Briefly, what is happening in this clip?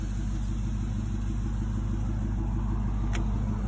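A 1940 Ford panel truck's engine idling steadily.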